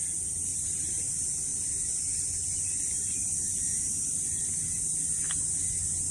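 A steady, high-pitched chorus of insects, an even shrill hiss that does not change.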